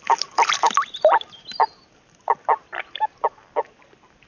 Lithuania, Stabulankiai, mating frogs
close-up recording of matings frogs